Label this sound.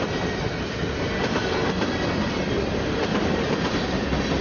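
freight train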